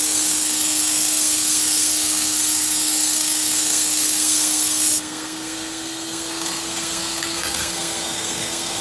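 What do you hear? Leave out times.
Graco FinishPro HVLP 9.5 turbine paint sprayer running with a steady hum while the gun sprays chalk mineral paint with a loud hiss.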